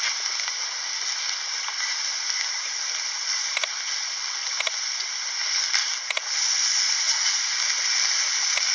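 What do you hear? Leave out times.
Beef slices sizzling in a small frying pan over an Iwatani Junior Compact butane single burner.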